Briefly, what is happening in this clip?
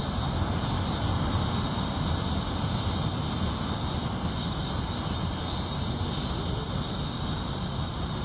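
Steady, high-pitched drone of cicadas singing in chorus, unbroken and even in level throughout.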